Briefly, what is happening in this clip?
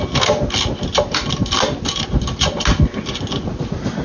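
Ceiling fan's pull chain and pull-chain speed switch being worked by hand.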